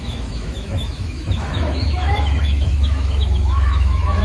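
Chicks peeping: many short, high cheeps in quick succession, over a steady low rumble that comes in about one and a half seconds in.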